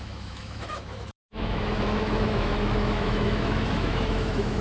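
Motorboat engine running steadily under way, with wind and water rushing past. It drops out for a moment about one and a half seconds in, then carries on louder.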